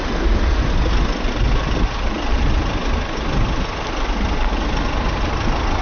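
A 4x4's engine running as it drives slowly along a dirt road, heard from the open side window, with tyre noise and wind rumbling unevenly on the microphone.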